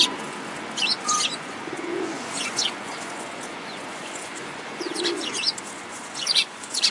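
Eurasian tree sparrows chirping in short scattered bursts, with three low coos from feral pigeons.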